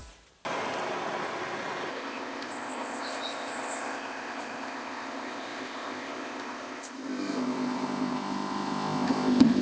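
Steady background noise of road traffic. About seven seconds in it grows louder, as the steady hum of a car engine comes in.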